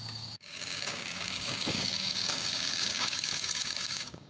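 Battery-powered toy train running on plastic track: its small motor and gearbox whirring and clattering, with little ticks from the wheels. It starts abruptly after a brief drop about half a second in and falls away to a faint hum about four seconds in.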